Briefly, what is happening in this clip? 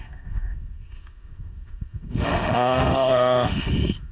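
A lost young animal bleating for its mother: three wavering bleats.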